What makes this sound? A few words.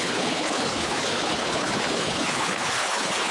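stream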